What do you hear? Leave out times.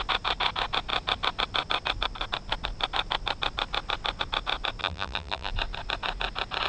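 Spirit box app on a smartphone sweeping through its phone speaker.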